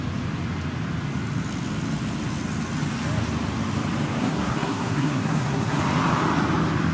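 Steady low hum of a running vehicle engine over a hiss of outdoor background noise, swelling slightly about two-thirds of the way through.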